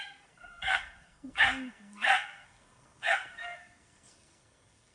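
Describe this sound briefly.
Four-month-old puppies yelping on the trail of a hare.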